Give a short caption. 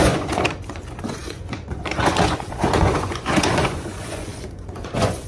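Brown paper mailer bag being torn open and crumpled in the hands.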